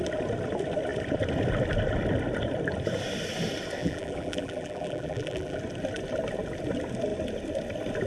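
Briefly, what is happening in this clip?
Underwater ambience through a camera housing: a steady low rumble of water movement.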